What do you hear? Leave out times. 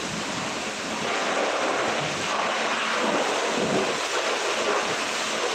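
High-pressure car wash spray.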